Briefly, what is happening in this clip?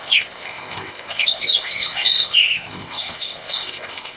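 Small songbirds singing in quick, closely packed runs of harsh chirps, trills and rapid repeated notes.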